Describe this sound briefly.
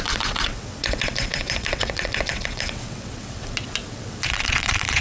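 Custom gasket-mount mechanical keyboard (ai03 Polaris, POM half plate) with lubed and filmed Gateron Black Ink linear switches and GMK keycaps, typed on in a steady run of keystrokes.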